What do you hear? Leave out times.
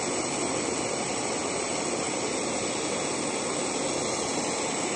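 1949 Spit-Fire A-100 alcohol blowtorch burning steadily, its flame jet making an even, constant rush of noise.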